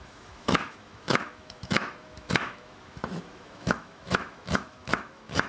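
Chef's knife dicing a shallot on a plastic cutting board: a run of about a dozen sharp chops that come a little quicker, about two a second, in the second half.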